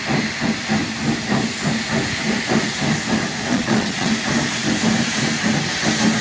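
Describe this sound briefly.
Two steam locomotives double-heading a train as it pulls away.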